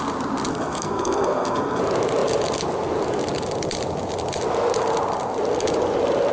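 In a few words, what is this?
fireplace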